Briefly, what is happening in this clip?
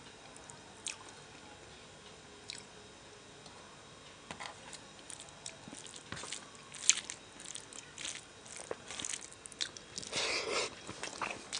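Close-miked mouth sounds of a person eating rice by hand: chewing, wet lip smacks and clicks, with fingers squishing and mixing rice on a steel plate.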